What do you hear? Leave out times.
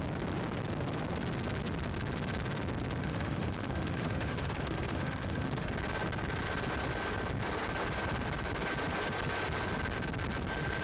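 Helicopter engine and rotor noise heard steadily from inside the cabin, with a faint steady high whine over it.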